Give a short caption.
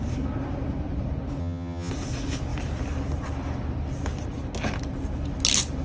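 Scratchy pen-on-paper strokes and paper rustles from annotating a paperback book, coming in short bursts, with a few sharp loud clicks (three stand out.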